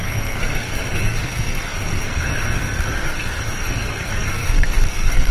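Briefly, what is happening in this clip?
Riding noise from a mountain bike: a low rumble of tyres and wind on a paved lane.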